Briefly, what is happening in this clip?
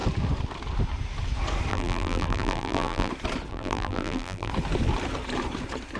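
2022 Pivot Firebird mountain bike descending a rocky trail at speed: tyres on loose rock and the bike rattling over repeated bumps, with wind rumble on the microphone.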